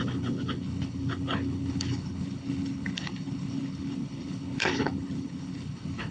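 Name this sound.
marker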